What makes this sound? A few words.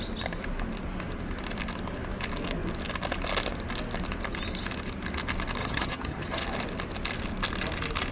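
powder pouring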